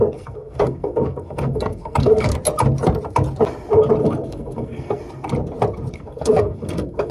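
Irregular clicking, knocking and rattling of plastic and metal fittings being handled and worked loose inside an open Worcester Bosch Greenstar combi boiler.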